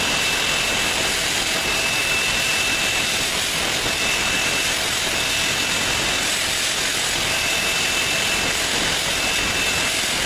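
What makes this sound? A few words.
angle grinder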